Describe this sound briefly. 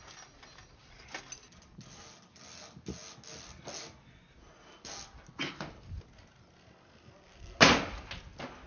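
Irregular knocks, clicks and scrapes of a climber's boots and gear against rock and a metal pipe.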